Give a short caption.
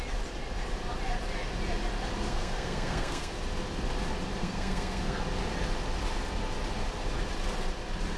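Cabin ride noise of a 2003 Gillig Phantom transit bus under way: steady engine and road rumble with a constant hum.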